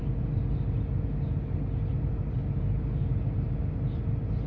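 Excavator diesel engine idling steadily at about 1,000 rpm, heard from the cab, with a constant low drone and a faint steady whine above it. The engine is being left to idle so an overheated coolant temperature, now 95–96 °C, can come down before shutdown.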